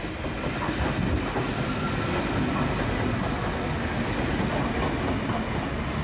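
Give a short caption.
A V set double-deck electric intercity train running into the platform and slowing.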